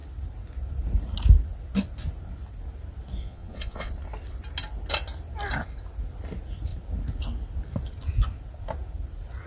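Scattered faint clicks and light taps, a few a second and irregular, over a steady low rumble.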